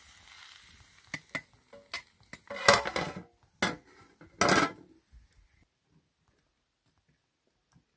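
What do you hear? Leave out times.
Aluminium pot lid and slotted metal skimmer clattering as the lid is lifted off a steaming cooking pot. A few light clicks come first.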